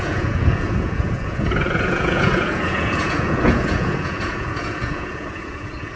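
Kubota M6040SU tractor's diesel engine running as its front blade pushes loose sandy soil, with two short knocks about one second and three and a half seconds in. The engine sound grows quieter in the second half.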